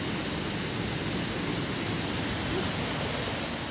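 Rushing mountain stream: a steady, even rush of water that eases slightly near the end.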